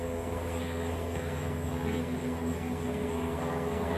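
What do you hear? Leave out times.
Wild hog grunting in short calls, about seven spread over the stretch, over a steady low hum.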